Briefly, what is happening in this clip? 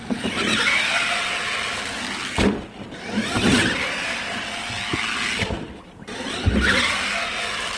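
R/C monster truck driving hard on a dirt course, its motor whining up and down in pitch with the throttle over the hiss of the tyres on dirt. Several sharp thumps as it lands jumps.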